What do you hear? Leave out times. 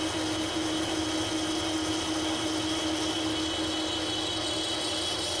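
Metal lathe running with a large steel gear blank spinning in it.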